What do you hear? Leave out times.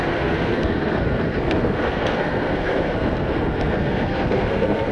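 Konstal 102Na articulated tram running along the track, heard from on board: a steady rumble of wheels on rails with a few faint clicks.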